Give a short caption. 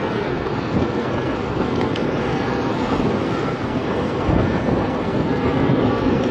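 Wind rushing over the microphone of a handlebar-mounted camera on a road bicycle moving at speed: a loud, steady, dense rumble and hiss.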